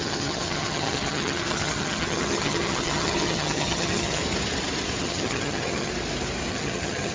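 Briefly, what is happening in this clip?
Farm machinery running steadily: a John Deere 8430 tractor's diesel engine idling together with a grain auger conveying seed into the drill's hopper, a continuous low drone with mechanical noise.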